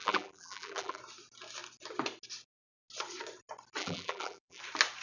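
Paper pages of a handmade junk journal being handled and turned: irregular rustling and crinkling with small taps, stopping for a moment about halfway.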